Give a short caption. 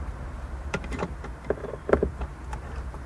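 Phillips screwdriver turning out screws from a car's plastic overhead console.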